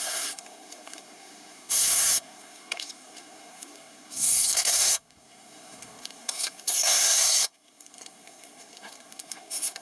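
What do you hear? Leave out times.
Woodworking on a plywood box: short bursts of a cordless drill driving screws.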